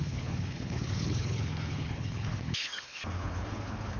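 A steady low engine hum, like a motor vehicle idling. It drops out briefly about three seconds in, when a short high, wavering sound is heard.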